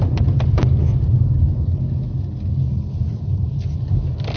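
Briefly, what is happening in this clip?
Low rumble of a Dacia Duster driving in heavy rain, heard from inside the cabin, with scattered clicks.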